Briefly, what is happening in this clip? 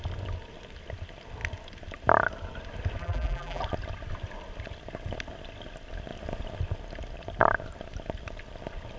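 Muffled underwater sound of shallow sea water heard by a camera held just below the surface: a continuous low rumble and slosh of moving water.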